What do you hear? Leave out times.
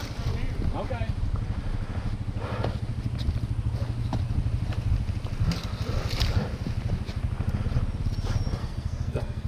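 Off-road dirt bike engine running steadily at low revs, with scattered knocks.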